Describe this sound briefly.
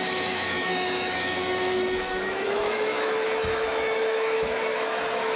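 Oreck XL2 upright vacuum cleaner running with a steady motor whine.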